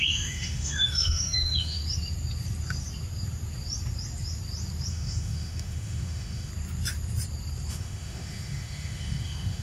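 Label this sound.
bird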